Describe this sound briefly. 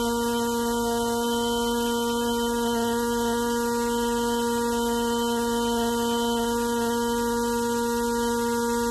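Handheld fossil-preparation scribe buzzing steadily at one fixed pitch as its needle chips rock matrix away from a fossil leaf.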